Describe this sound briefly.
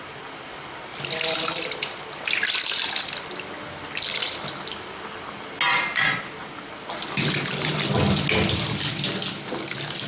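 Water poured in several splashing pours into a metal pot of chicken curry, with a few knocks against the pot.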